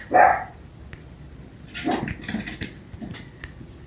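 A puppy barking faintly: one bark about half a second in, then a few quieter yaps between two and three seconds in.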